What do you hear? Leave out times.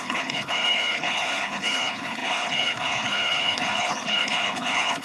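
Cricut cutting machine cutting iron-on vinyl on its mat: the carriage and roller motors run with a whining hum of several steady tones.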